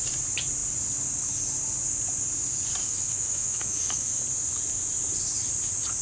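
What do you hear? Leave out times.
A steady, high-pitched insect drone, with a few short bird calls and occasional sharp clicks over it.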